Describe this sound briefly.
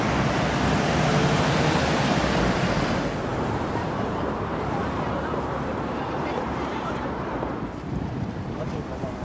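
Busy city street ambience: road traffic running past.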